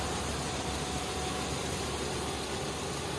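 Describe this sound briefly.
Kubota combine harvester running steadily as it cuts rice, a deep engine hum under a busy spread of machine noise.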